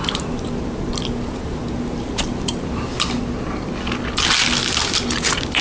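A person biting off and chewing a gummy mango fruit leather (aam papad) close to the microphone: scattered soft, wet mouth clicks and smacks. A short louder burst comes a little past two-thirds of the way in, and one sharp click comes near the end.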